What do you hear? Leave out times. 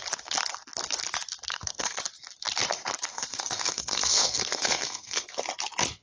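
Foil wrapper of an Upper Deck hockey card pack crinkling and tearing as hands work it open, a dense run of crackles with a couple of short pauses. The pack is hard to get into.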